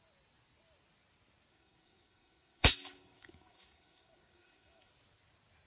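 A single air rifle shot about two and a half seconds in: one sharp crack with a short ringing tail.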